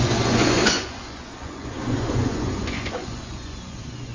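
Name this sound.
power drill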